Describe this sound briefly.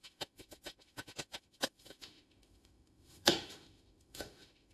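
Kitchen knife chopping broccoli florets on a plastic cutting board.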